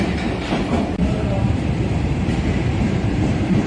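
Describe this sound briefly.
Paris Métro MF67 train running through the station on steel wheels: a steady, loud rumble with wheel clatter on the rails.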